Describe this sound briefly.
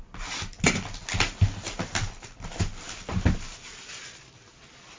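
Cardboard Donruss Soccer hobby boxes of trading cards being handled and set down on a table.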